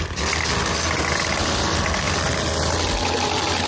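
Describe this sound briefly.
Gas-powered string trimmer running steadily while cutting weeds.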